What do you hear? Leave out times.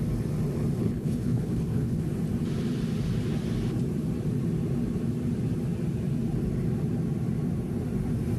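Boeing 737-500 taxiing, heard from inside the cabin over the wing: its CFM56-3 turbofan engines run steadily at low taxi thrust, a constant low rumble with a faint steady hum.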